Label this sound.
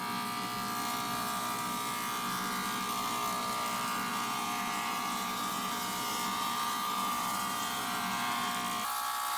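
planer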